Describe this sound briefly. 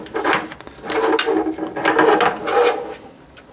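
Cables rubbing and being dragged across a table while connectors are fitted into the back panel of a DVR.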